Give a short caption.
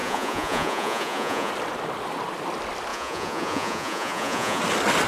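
Small sea waves washing in over low rocks at the water's edge: a steady rush of surf that swells and eases.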